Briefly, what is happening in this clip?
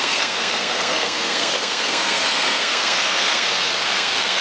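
HO scale model freight trains running on track: a steady rushing rattle of small metal wheels rolling on the rails.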